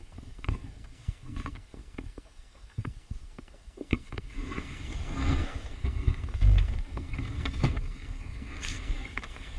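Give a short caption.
Water slapping against a jet ski's hull and wind rumbling on the microphone, with scattered knocks and clicks from handling a spinning rod and reel.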